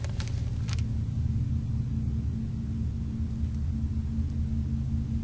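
A low, steady drone on the film's soundtrack, slowly fading away, with a few faint clicks in the first second.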